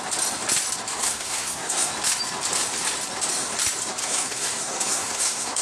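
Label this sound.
loom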